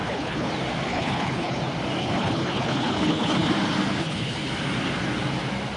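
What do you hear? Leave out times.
EMD WDG4 and WDG4D diesel-electric locomotives approaching at the head of a freight train.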